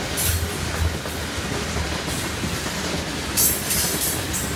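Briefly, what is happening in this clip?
Freight train of covered hopper cars rolling past close by.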